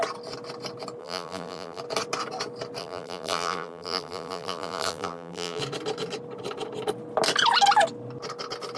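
Fabric shears snipping through cotton cloth, a run of short scratchy cuts with the rustle of the fabric being handled, over a faint steady hum.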